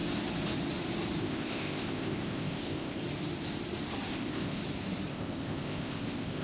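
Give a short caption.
Steady machinery noise of a corrugated cardboard production line running: conveyors and stacker carrying cut cardboard sheets, a constant low hum under an even hiss.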